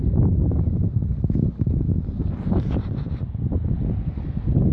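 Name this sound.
wind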